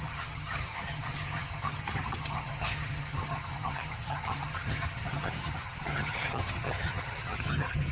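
A German Shepherd and a Caucasian Shepherd puppy play-fighting: scattered short dog noises and panting, with a few loud low thumps about seven and a half seconds in.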